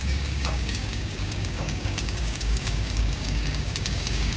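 Stick-welding arc crackling and sizzling steadily as an electrode is run along a seam on a steel truck chassis rail, over a steady low hum.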